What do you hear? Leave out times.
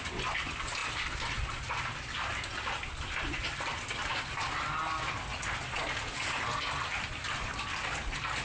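A pig eating fresh-cut grass: continuous wet chewing, crunching and smacking with many small clicks.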